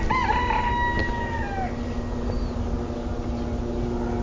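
A drawn-out animal call in the first two seconds, held at one pitch with a few wavers and then falling off, over a faint steady hum.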